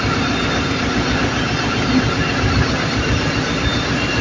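ZCU-20 diesel-electric locomotive's engine running steadily, heard from inside the cab: an even low drone with a few faint steady whining tones above it.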